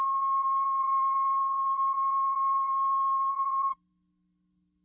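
A steady 1 kHz line-up tone accompanying colour bars, the reference tone used to set audio levels at the head of a videotape. It holds at one pitch and level, then cuts off suddenly about three and a half seconds in.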